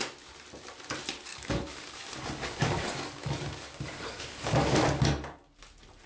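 Plastic padded mailer crinkling as it is tipped up and a heap of small cardboard boxes sliding out and knocking onto a wooden tabletop, in several irregular clattering bursts with the loudest about four and a half seconds in.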